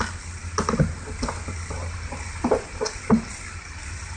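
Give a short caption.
A small screwdriver taking the tiny screws out of an LG Optimus G Pro's back frame, with irregular light clicks and taps of the driver, the screws and fingers on the phone frame and desk.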